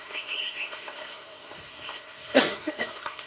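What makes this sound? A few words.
bird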